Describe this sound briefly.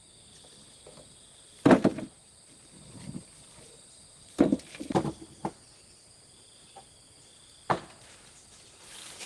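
Concrete blocks knocking together and being set down in a metal wheelbarrow.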